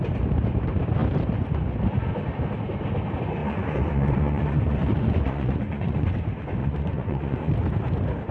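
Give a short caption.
Passenger train running along the track, heard from an open coach doorway: a steady rumble of wheels on rail with repeated clicks as the wheels cross rail joints.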